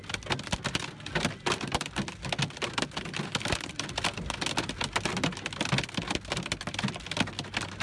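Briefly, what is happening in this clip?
Hailstones about an inch across and rain hitting a car's roof and windshield, heard from inside the cabin: a dense, continuous clatter of hits.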